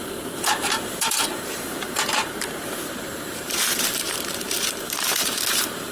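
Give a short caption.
Scattered clicks and knocks with brief rustles: cylindrical molded charcoal briquettes taken from their plastic-wrapped box and set down on the metal grate of a small steel grill box.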